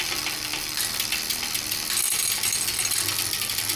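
Bicycle drivetrain turned by hand in a repair stand: the chain running over a Shimano XT 11-40 cassette and through the Shimano 105 rear derailleur pulleys with a fast run of clicks and rattle, louder for a moment about two seconds in as the chain is shifted up the cassette.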